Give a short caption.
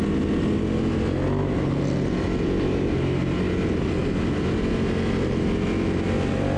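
Ducati Monster motorcycle's L-twin engine running under way, the revs rising and falling.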